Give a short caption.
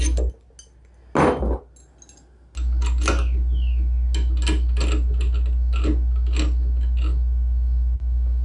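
Metal clicks and clinks as a 32 mm spade bit is fitted into a drill press chuck and the chuck is tightened by hand and with a chuck key, over a steady low hum that drops out briefly.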